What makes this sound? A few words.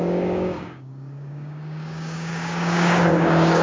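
car exhaust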